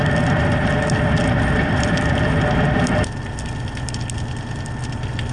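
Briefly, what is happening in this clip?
Underwater sound picked up by a GoPro in its housing on the seabed: a constant dense crackle of tiny clicks over a low rumble.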